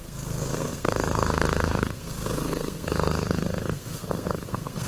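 Domestic cat purring, the purr changing with each breath in and out, about one breath a second.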